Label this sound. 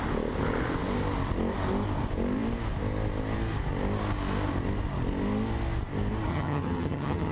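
motorcycle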